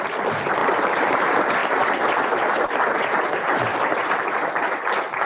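Audience applauding, swelling within about a second and thinning to a few scattered claps near the end.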